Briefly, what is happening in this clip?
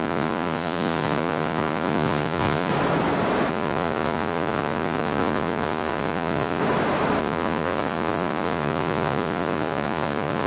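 Yangdong Y490D four-cylinder diesel engine running steadily at constant speed, with a thin steady high whine above its noise.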